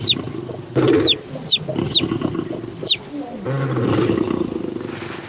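Lions growling low and gruffly while mating, the male mounted on the lioness. Five short, high-pitched, falling calls cut in over the growling and are the loudest sounds.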